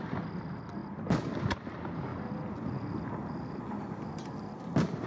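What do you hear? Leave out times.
Aerial fireworks shells bursting overhead, each one a sharp bang.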